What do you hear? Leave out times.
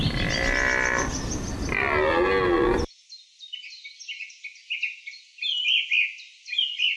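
Birds chirping continuously.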